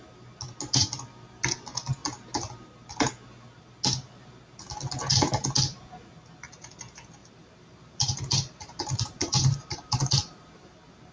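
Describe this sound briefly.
Typing on a computer keyboard.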